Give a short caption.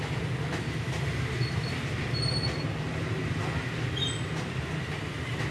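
LG Inverter Direct Drive front-load washing machine running a wash, its drum tumbling water and suds with a low, rhythmic hum.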